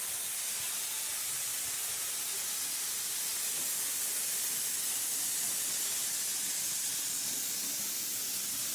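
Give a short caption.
Steam hissing steadily from the Garratt steam locomotive 6029, a constant high hiss with no exhaust beat.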